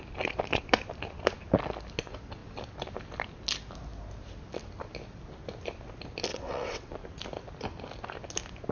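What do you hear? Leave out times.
Close-miked eating sounds: biting and chewing a strawberry cream sandwich of soft bread, cream and fresh strawberry halves, with many sharp, wet mouth clicks and smacks scattered throughout.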